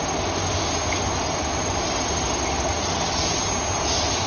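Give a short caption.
Steady low hum and hiss of room noise with a thin high-pitched whine; no distinct sound events.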